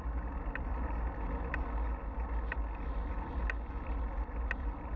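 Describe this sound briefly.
Steady wind rumble and rolling noise from a bicycle moving along a paved trail, picked up by a GoPro camera's microphone.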